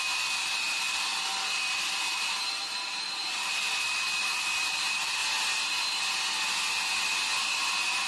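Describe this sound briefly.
Small benchtop table saw cutting an SPC rigid-core vinyl floor plank: a loud, steady cutting noise with a high whine from the blade.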